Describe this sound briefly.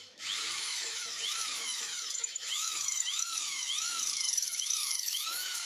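Drill press boring out a damaged threaded bolt hole in an aluminium cylinder head, the bit squealing in the metal with a pitch that wavers up and down.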